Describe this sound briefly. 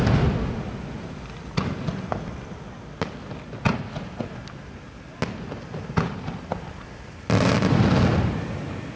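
Daytime fireworks display.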